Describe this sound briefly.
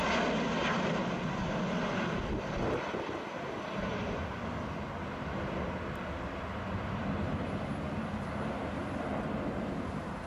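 Airbus A320-232's twin IAE V2500 turbofans at takeoff thrust, the jet taking off and going past.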